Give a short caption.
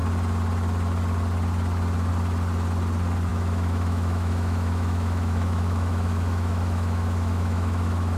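Helicopter running steadily, a deep constant hum from rotor and engine with a faint steady higher tone above it. The level holds even throughout, with no sign of it approaching or passing.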